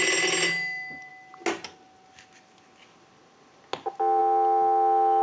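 Western Electric 236G payphone's bell ringing on a ring cycle from a line analyzer, stopping and dying away about a second in. A clunk follows as the handset comes off the hook. A few clicks about four seconds in lead into a steady telephone dial tone.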